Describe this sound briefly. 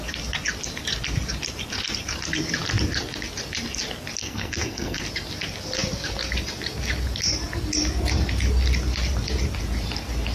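A cat eating soft food from a plate: faint, quick, irregular chewing and lip-smacking clicks.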